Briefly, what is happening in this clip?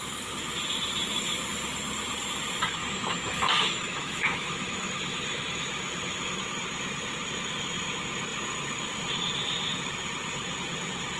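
JCB backhoe loader's diesel engine running steadily as the backhoe digs.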